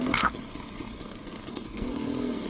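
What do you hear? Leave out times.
Dirt bike engine running at trail speed, its note rising and falling with the throttle, with sharp knocks and clatter from the bike over rough ground.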